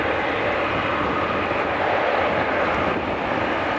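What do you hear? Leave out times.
Boeing 777-300ER's GE90 turbofan engines running at taxi power as the airliner taxies and turns.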